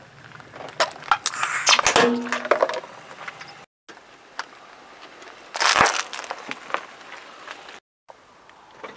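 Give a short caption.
Car tyre rolling over and crushing objects on asphalt, in four separate crunching and cracking bursts with abrupt breaks between takes.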